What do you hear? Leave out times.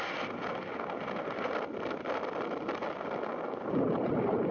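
Diesel engine of a site dumper running as it drives through shallow water on a beach.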